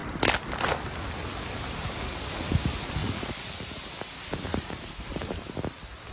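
Two sharp snaps of dry branches being broken, then a steady rushing hiss of wind-driven snow with a few soft crunches and knocks of branches being handled.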